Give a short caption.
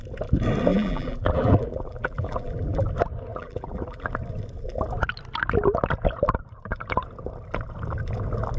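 Underwater water noise from a camera on a swimming spearfisher: a steady low rush and sloshing of water, crowded with many small clicks and crackles.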